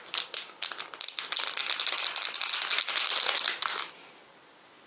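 Thin plastic food packet crinkling and crackling in the hands as it is opened and emptied, a dense run of small crackles that stops about four seconds in.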